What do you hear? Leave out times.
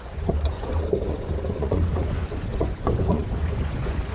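A J/105 sailboat under sail: wind buffeting the microphone with a steady low rumble, water rushing past the hull, and scattered knocks from the boat.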